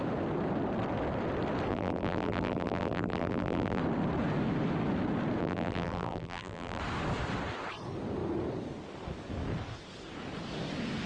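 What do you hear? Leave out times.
Loud, steady rush of freefall airflow buffeting the microphone during wingsuit flight.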